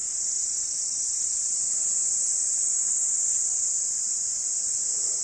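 A dense chorus of insects making a steady, unbroken, high-pitched drone.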